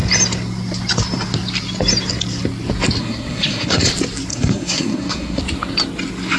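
Footsteps going down wooden outdoor stairs: irregular soft knocks and scuffs, with two louder thuds a little past halfway, over a faint steady low hum.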